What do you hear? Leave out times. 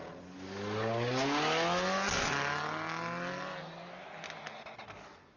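Mercedes-AMG V8 cars revving and accelerating hard away one after another, their exhausts loud, each burst rising in pitch through the revs.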